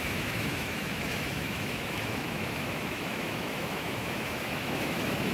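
Steady rush of surf breaking and washing up a sandy beach.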